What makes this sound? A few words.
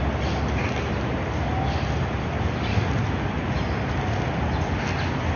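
footsteps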